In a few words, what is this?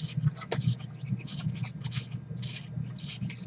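trading cards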